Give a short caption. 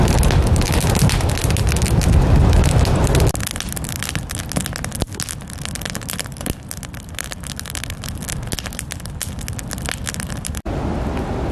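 Wood campfire of dry sticks and branches crackling, with many sharp irregular snaps and pops.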